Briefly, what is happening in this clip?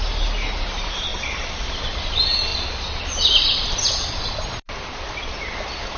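Small cage birds, canaries and Lady Gouldian finches, chirping in short, high, scattered calls over a steady background hiss.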